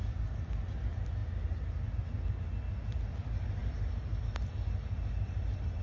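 Diesel freight locomotive approaching slowly, a steady low rumble, with a couple of faint clicks.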